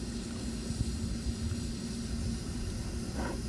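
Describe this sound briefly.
Twin-tip brazing torch burning steadily on a copper line at a filter drier.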